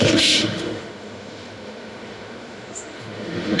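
A kitchen drawer sliding shut with a short clatter right at the start, then quiet room tone; near the end another drawer is pulled open.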